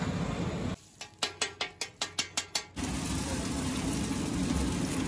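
A wire whisk beating eggs in a plastic bowl: a quick run of about ten clicks, some five a second, starting about a second in. After that comes a steady sizzle of eggs frying in oil on a flat iron griddle.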